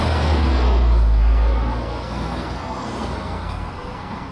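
A road vehicle passing close by, its low rumble loudest about a second in and then fading away.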